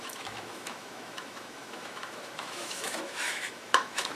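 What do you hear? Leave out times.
Small plastic cable connectors being pushed by hand onto the circuit board of a Xerox Phaser printer's control-panel bezel: faint, scattered clicks and rubbing.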